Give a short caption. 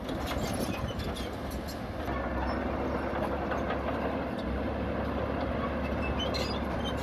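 Zoomlion ZD160S-3 crawler bulldozer working, its diesel engine running under load with the pitch shifting up and down several times. Its steel tracks clank and rattle throughout.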